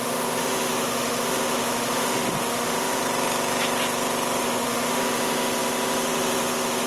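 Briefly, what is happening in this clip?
Homemade pressure washer running steadily: the 212cc petrol engine drives the high-pressure pump, and the water jet hisses against wooden boards.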